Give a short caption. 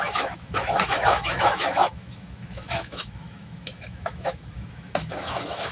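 A spoon stirring and scraping a thick oat, peanut butter and cocoa no-bake cookie mixture in a pot. It comes in separate bursts.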